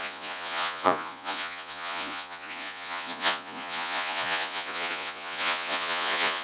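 Clear plastic bag crinkling as it is pulled open and unwrapped by hand, with a couple of sharper clicks, about half a second in and about three seconds in.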